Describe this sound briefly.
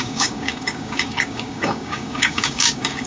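Close-miked eating by hand: wet mouth clicks and chewing, with fingers pressing and mixing rice and sambal in a bowl. Many short sharp clicks at an irregular pace over a faint steady hum.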